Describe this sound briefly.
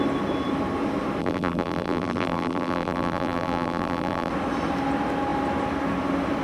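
Canadian Pacific container freight train rolling along the track, a steady rumble of wheels on rail with a few steady ringing tones held over it.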